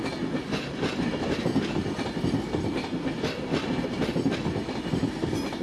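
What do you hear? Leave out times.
Railway train running steadily on the track, its wheels clattering over the rail joints with many small clicks.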